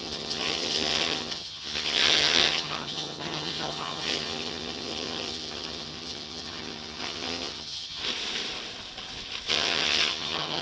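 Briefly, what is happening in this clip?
Wind rushing over the microphone of a camera moving fast down a ski slope, with the hiss and scrape of edges on packed snow swelling several times as the rider turns.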